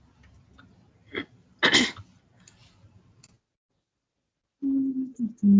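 A person sneezes once about one and a half seconds in, a short intake followed by a sharp, loud burst of breath. A few seconds later come two short voiced sounds, then a few light keyboard clicks near the end.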